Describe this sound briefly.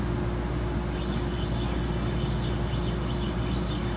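Epilog Fusion M2 laser cutter running while it cuts circles in cardboard: a steady hum and rush, with a high motor whine that stops and starts as the head moves, and a couple of short rising-and-falling glides.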